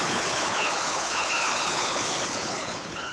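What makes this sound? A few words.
wind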